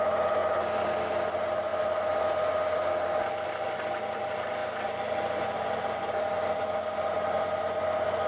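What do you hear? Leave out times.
Bandsaw running with a steady hum while its blade cuts through a block of wood.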